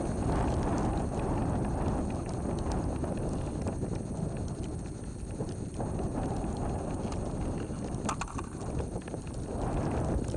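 Loud rumbling water and handling noise on an underwater camera's microphone, with scattered knocks and one sharp click about eight seconds in.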